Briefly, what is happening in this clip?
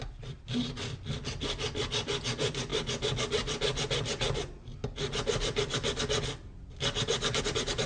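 Hand file rasping back and forth in quick strokes, filing out a square opening in a black plastic bracket piece to fit a rocker switch.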